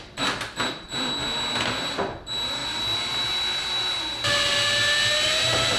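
DeWalt 20V cordless impact driver running, backing out the bolts that hold an over-the-range microwave to the cabinet above it. A steady motor whine that gets louder about four seconds in, its pitch rising slightly.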